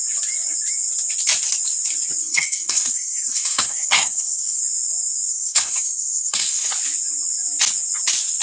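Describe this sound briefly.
A dodos, a chisel blade on a long pole, chopping into the frond bases of a low oil palm during pruning.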